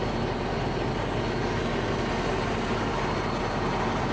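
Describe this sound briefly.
Mercedes-Benz S450's 4.6-litre V8 idling, heard close to the rear of the car as a steady rushing exhaust sound.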